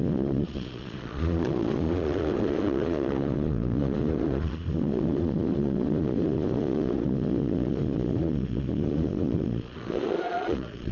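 Wind noise from the airflow of hang-glider flight buffeting a helmet-mounted camera microphone: a loud, steady rushing that eases briefly a few times.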